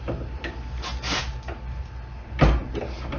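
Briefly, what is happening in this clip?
Scattered light metallic clicks and knocks of hands working at an RCBS Rock Chucker single-stage reloading press and its die.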